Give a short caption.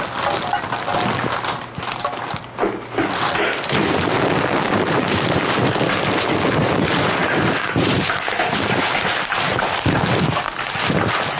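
Dense crackling and rustling of recyclable waste, such as plastic packaging and paper, being crumpled and handled, with many small clicks and knocks.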